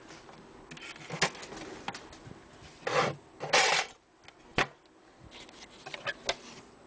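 Handling noises on the wooden base of an antique hand-crank sewing machine: a few sharp knocks and clicks, and two short scrapes a little after two and a half and three and a half seconds in.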